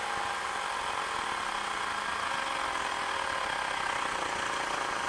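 Xiaomi Mi portable battery-powered air compressor running steadily as it pumps a bicycle tyre up toward its preset 4.5 bar.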